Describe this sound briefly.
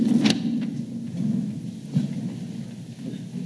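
Low, steady rumble of room noise in a large meeting hall.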